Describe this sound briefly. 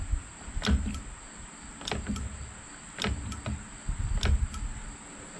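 Handlebar brake lever of an ATV's master cylinder pumped repeatedly while the master cylinder is bled, building pressure.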